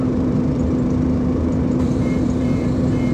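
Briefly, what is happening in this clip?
Scania OmniCity single-deck bus heard from inside the saloon: the diesel engine running with a steady hum under road and cabin noise.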